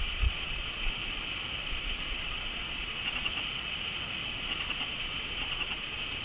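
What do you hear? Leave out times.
Steady high-pitched chorus of insects chirring, swelling a little now and then.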